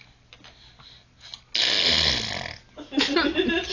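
A baby lets out a sudden loud, rough squawk a little under two seconds in, lasting about a second and falling in pitch, then starts babbling near the end.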